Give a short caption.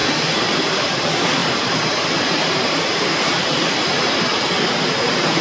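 Steady, even rushing hiss with a faint high whine above it.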